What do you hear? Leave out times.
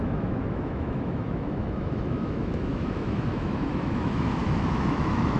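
Steady wind rumble on the microphone, an even noise without distinct events.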